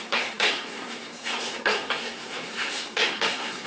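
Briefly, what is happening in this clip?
Chalk writing on a chalkboard: a run of short, irregular scratches and taps as letters are written.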